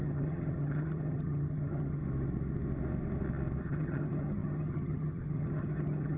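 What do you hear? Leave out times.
Robinson R44 helicopter heard from inside the cockpit in flight: the steady drone of its six-cylinder piston engine and rotors, with a strong low hum that holds an even pitch throughout.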